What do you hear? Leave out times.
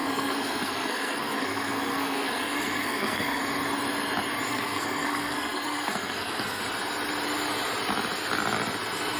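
Kenwood electric hand mixer running, its beaters whipping a thick cream-and-sugar mixture.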